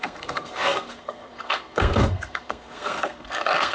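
A clear plastic display box handled on a wooden tabletop: a soft knock about halfway through, then rubbing and rustling of the plastic, loudest near the end.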